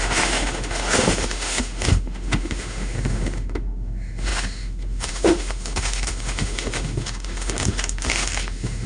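Panini Chronicles football Mega Box being torn open by hand and the wrapped card packs inside handled: irregular cardboard tearing and wrapper crinkling with a few sharp clicks, and a brief lull about three and a half seconds in.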